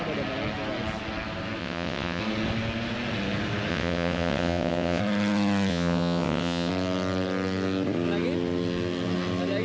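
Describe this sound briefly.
MotoGP racing motorcycle engines at high revs during free practice.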